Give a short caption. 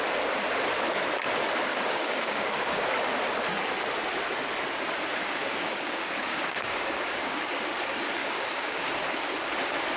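Stream water rushing steadily over shallow rapids.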